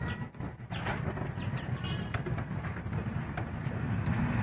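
Birds chirping: short high chirps about once a second, over a low steady hum.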